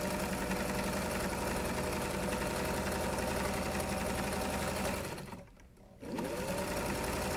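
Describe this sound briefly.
Electric sewing machine running in long stretches. It stops or slows briefly several times and spins back up after each pause.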